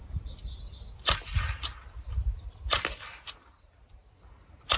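Three shots from a Sig Sauer Virtus .22 semi-automatic PCP air rifle, about one and a half to two seconds apart, each a sharp crack, some followed by a fainter click. A low rumble of wind on the microphone runs underneath.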